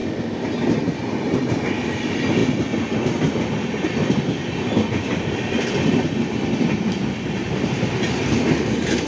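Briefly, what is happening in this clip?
Indian Railways express train's locomotive horn sounding five blasts as it approaches, the last one the longest.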